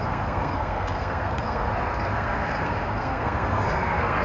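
Steady outdoor background hiss and low rumble, with a faint insect chirping evenly about twice a second and a few faint clicks.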